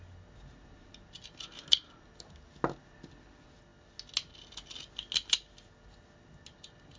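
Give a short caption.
Marushin Walther PPK model gun being worked by hand.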